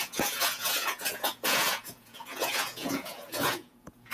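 Irregular household clatter of dishes and utensils being handled, with two louder clatters, about one and a half seconds in and near the end.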